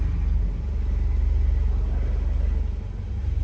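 Volvo 940 engine idling, a steady deep rumble with an even beat that briefly drops quieter about two and a half seconds in.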